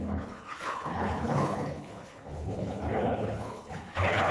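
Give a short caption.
Siberian husky growling and vocalizing in rough play with a puppy.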